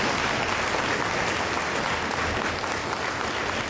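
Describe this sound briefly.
Audience applauding.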